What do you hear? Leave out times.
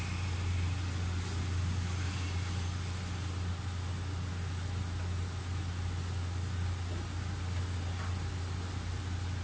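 A steady low mechanical hum, like a motor running.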